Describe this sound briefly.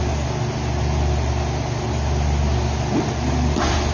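Steady low hum.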